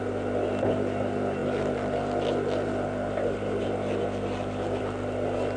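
Steady low electrical hum, with faint rustles of stiff organza fabric being handled while the gathering thread is pulled, and one sharp click near the end.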